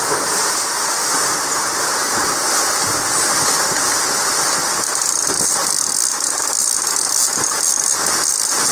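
Steady rush of wind and sea water past a fast-moving sailboat. From about halfway through, a run of fast ratchet clicking comes from a Penn Senator trolling reel while a fish is being reeled in.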